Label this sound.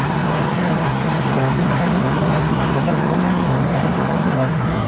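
stump grinder engine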